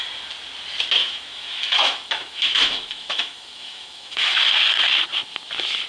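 Handling noise from a handheld camera being moved about close to the body: scattered knocks and clicks with rustling, and a longer rustle about four seconds in.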